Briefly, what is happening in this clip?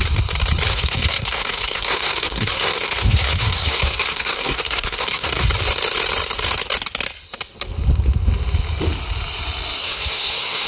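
Fish-shaped ground fountain firework spraying sparks with a steady hiss over an uneven low rumble.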